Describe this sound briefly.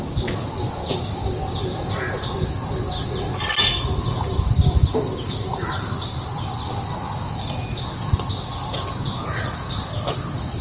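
Steady high-pitched buzz of an insect chorus at two pitches, with a few sharp clicks and knocks scattered through it.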